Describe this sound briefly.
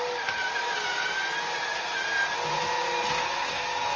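Shunzao L1 cordless stick vacuum's brushless motor running with a steady whine that wavers slightly as the floor head moves across parquet and rugs.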